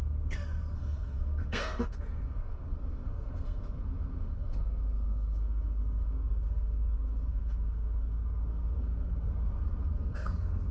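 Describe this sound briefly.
Mercedes-Benz Travego coach driving, heard from the front of the cabin: a steady low engine drone with road rumble.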